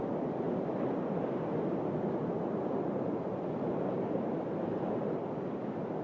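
Steady wash of sea waves on the shore, a rushing noise that swells and eases slightly.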